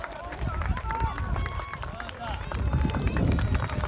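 Football supporters' crowd chatter, many voices overlapping, with scattered hand clapping.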